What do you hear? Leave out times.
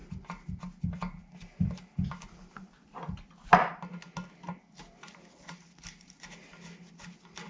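Hand screwdriver tightening the steel screws of a magneto stator coil on a two-stroke engine case: a long run of small metallic clicks and scrapes as the blade turns in the screw heads.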